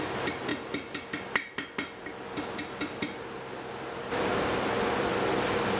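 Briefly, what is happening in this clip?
Blacksmith's hammer striking a red-hot steel ring on the anvil horn.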